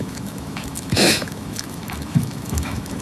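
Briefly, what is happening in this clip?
Small dog gnawing on a dog chew: irregular wet chewing with crunches and teeth clicking.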